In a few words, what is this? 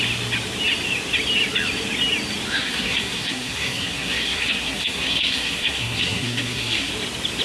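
birds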